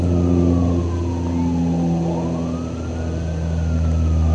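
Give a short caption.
Emergency vehicle sirens wailing.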